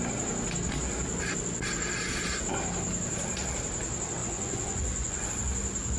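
Steady low hum and hiss with a constant faint high-pitched whine, broken by a few faint ticks and one sharp click just under two seconds in.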